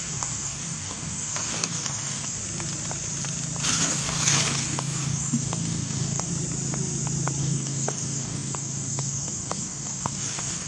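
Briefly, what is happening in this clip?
Outdoor forest ambience: a steady high-pitched insect drone over a low steady hum.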